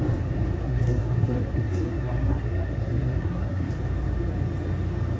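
Taipei Metro train running, heard from inside the car: a steady low rumble with a faint steady whine above it.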